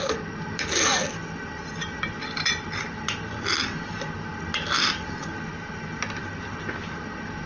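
Hand file rasped across a quenched 1075 carbon steel knife blade in a file test of its hardness: about four short strokes with a few sharp clicks of the file against the steel, stopping about four and a half seconds in.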